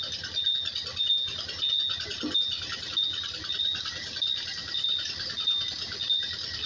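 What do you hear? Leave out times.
Large belt-driven log bandsaw running and cutting through a log, with the rattle of its flat drive belt and pulleys. A high ringing tone pulses in an even, steady rhythm.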